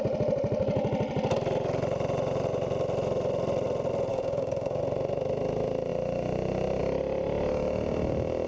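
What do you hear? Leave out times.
Predator 212 single-cylinder engine on a Doodlebug mini bike pulsing at idle.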